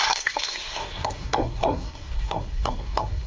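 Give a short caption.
A knife scraping and chopping a raw root tuber against bamboo poles, in runs of quick, rapid strokes broken by short pauses, with a low rumble underneath.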